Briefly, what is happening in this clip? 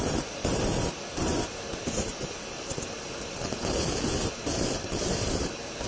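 Arc welding on steel strut channel.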